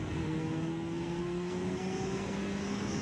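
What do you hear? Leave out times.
Kawasaki ZX-9R's inline-four engine running at a steady cruise.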